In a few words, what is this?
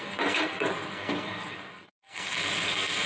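stirring pan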